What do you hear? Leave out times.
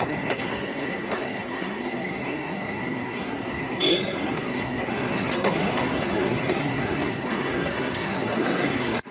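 Steady street ambience dominated by traffic noise, with a few sharp clicks and knocks scattered through it.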